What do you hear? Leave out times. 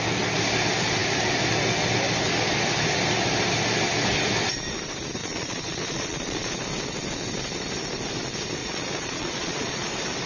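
Band sawmill running, its blade cutting lengthwise through an old weathered teak log with a steady rasping noise.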